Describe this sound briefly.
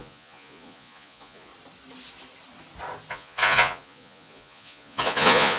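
Kitchen clatter of a pan, utensils and a ceramic plate: several separate clinks and knocks.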